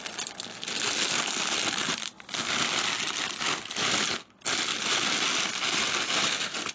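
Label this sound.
plastic bag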